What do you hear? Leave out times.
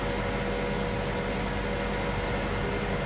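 Helicopter in steady cruise flight, heard from inside the cabin: an unbroken drone of engine and rotors with several constant whining tones.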